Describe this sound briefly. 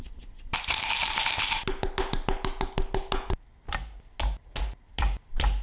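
A kitchen knife cutting a red onion on a plastic cutting board: sharp knocks of the blade on the board, some in quick chopping runs, with scraping between them.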